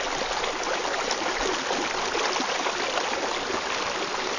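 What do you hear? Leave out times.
Shallow, rocky river running fast over stones, a steady rushing, splashing babble of water.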